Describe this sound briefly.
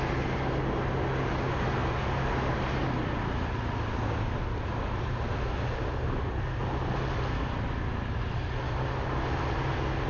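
Motorbike engine running steadily while riding, with road and wind noise.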